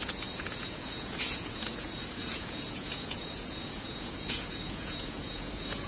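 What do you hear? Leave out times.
Night insects chirping.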